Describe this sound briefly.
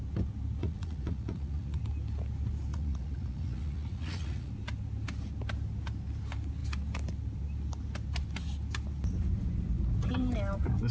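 Car heard from inside the cabin, driving slowly over a rough, potholed road: a steady low rumble of engine and tyres, with frequent short knocks and rattles as it goes over bumps.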